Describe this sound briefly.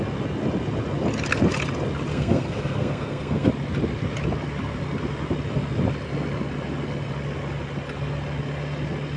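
A Honda Scoopy scooter's single-cylinder engine runs at a steady drone as it is ridden along, with wind buffeting the phone's microphone.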